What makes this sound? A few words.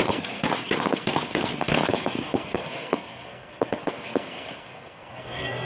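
fireworks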